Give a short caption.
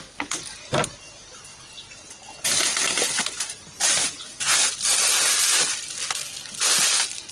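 Handling of a banana-leaf wrapper and a thin plastic water bottle.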